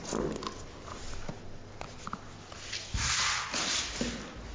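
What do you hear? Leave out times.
Utility knife scoring self-adhesive vinyl planks along a metal ruler, and hands laying planks and rubbing them down onto the floor. The result is a series of scraping and rubbing strokes of uneven length.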